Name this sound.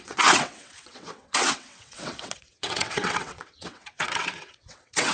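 shovel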